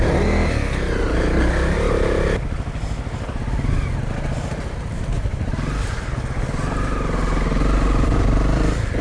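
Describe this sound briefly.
Honda CRF250L dual-sport motorcycle's single-cylinder engine under way, the revs rising and falling repeatedly as the throttle is worked.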